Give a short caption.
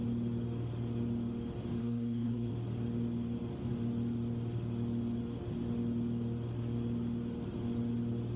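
A Cessna 340's twin turbocharged six-cylinder piston engines and propellers drone steadily, heard inside the cabin.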